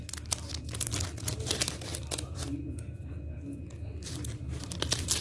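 Clear plastic sticker packet crinkling and rustling as it is handled, in two bouts of rapid crackles: one about a second in, and a louder one near the end.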